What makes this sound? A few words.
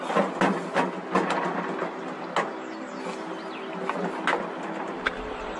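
utensils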